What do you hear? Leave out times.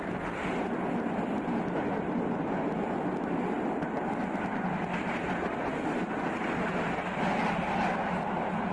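Tram running at speed, heard from inside: a loud, steady rolling noise of steel wheels on the rails, with a few sharper clacks here and there.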